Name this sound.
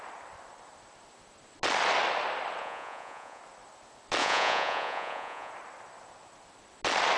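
handgun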